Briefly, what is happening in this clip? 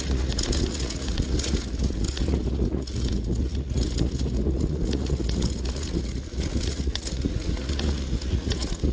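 Mountain bike riding fast down a dirt trail, heard from a camera on the rider: a steady low rumble of wind on the microphone and knobby tyres on dirt, with scattered clicks and rattles from the bike over rough ground.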